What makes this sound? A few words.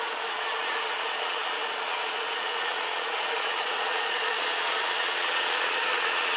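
heavy transporter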